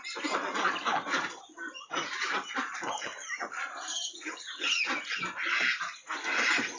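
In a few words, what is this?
duck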